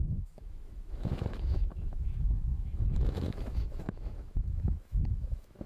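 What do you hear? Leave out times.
Strong, gusty wind buffeting the microphone.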